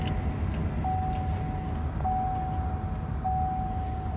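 Chevrolet pickup's dashboard warning chime: one steady tone held for about a second and repeating with short gaps, sounding with the key in the ignition and the driver's door open, over a low steady rumble.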